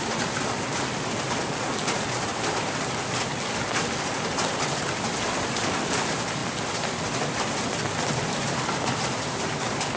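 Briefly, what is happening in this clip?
Steady rain falling: an even hiss with many single drop ticks running through it, at a constant level.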